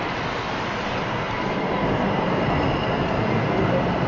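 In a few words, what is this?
RC vehicle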